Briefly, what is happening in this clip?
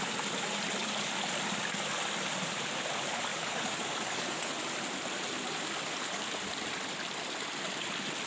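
Small rocky mountain stream running over and between stones, a steady rushing and gurgling of shallow water.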